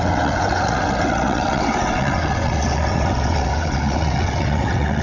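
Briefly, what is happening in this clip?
Caterpillar D6H crawler bulldozer at work pushing earth, its six-cylinder turbo diesel running steadily with a deep drone.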